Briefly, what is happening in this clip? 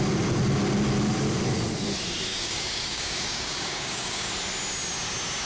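Gas-turbine-powered modified pulling tractor (Isotov helicopter turbine) under full load, a heavy rumble with a high steady whine on top.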